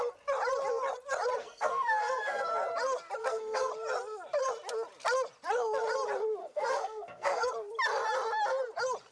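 A pack of hunting hounds barking and baying together: many overlapping calls, mostly short, some drawn out with a bending pitch.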